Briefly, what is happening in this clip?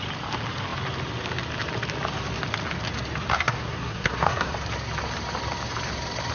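Renault 4 car driving on a dirt road.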